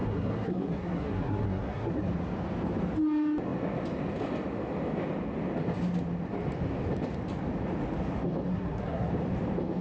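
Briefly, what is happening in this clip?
JR Kyushu YC1-series hybrid diesel railcar running, heard from the driver's cab, with rail-joint clatter and a steady low hum from its drive.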